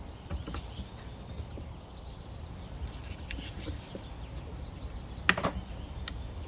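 A screwdriver working a rusted screw out of an antique hand vise: faint metal scrapes and small clicks, with a sharper couple of clicks about five seconds in.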